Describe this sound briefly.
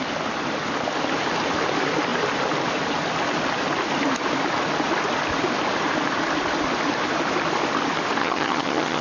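Small mountain stream rushing and splashing down over rocks in a steady wash of water noise.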